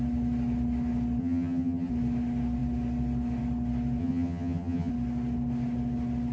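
Steady background hum holding one constant pitch, with a low rumble beneath it.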